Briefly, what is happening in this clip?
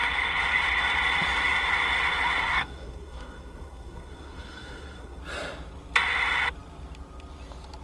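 Three bursts of radio static from a railroad scanner, each cutting in and out abruptly.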